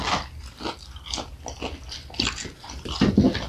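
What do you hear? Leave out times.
Close-up chewing and crunching of fried chicken nuggets: soft, irregular crunches and mouth noises.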